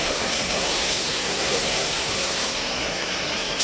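Compressed-air paint spray gun (gravity-feed, cup on top) spraying paint onto a car bumper: a steady, even hiss of air and atomised paint. The hiss turns duller for about a second near the end.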